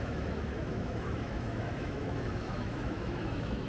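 Steady outdoor ambience: a constant low rumble with faint voices in the background.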